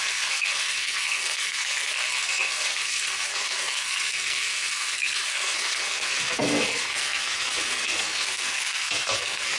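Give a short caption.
Chicken wings sizzling steadily in a frying pan.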